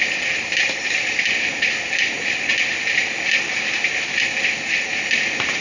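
Rainforest insects: a steady high hiss with irregular short chirps, one or two a second.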